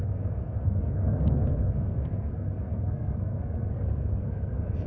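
Steady low rumble of road and engine noise inside a moving car's cabin, swelling slightly about one and a half seconds in.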